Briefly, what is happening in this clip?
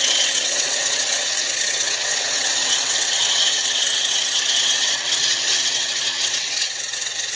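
Benchtop mill running steadily with a 5/16-inch bit cutting aluminum. The bit is hand-fed in a circle on a 1/8-inch pass, cutting a bearing recess in a torque-converter housing.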